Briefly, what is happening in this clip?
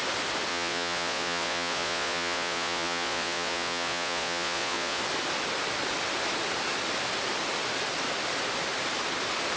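Small two-tiered waterfall splashing down rocks into a pool: a steady, even rush of falling water.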